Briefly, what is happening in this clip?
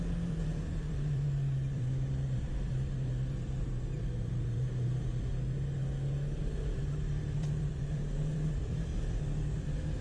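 A 1989 Chevrolet Chevette 1.6 SL's four-cylinder engine, heard from inside the cabin, pulling the car along.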